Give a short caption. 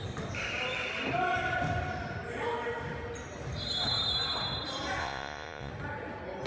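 Basketball bouncing on a hardwood gym floor during play, with repeated thuds, amid players' shouts and calls that echo in the large hall.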